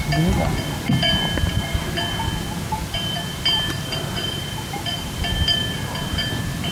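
Neck bells on grazing livestock ringing on and off, their clear notes sounding again and again and overlapping, over a low rumble. One sharp knock comes about a second in.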